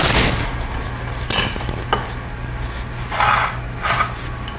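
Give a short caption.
Light kitchen handling sounds.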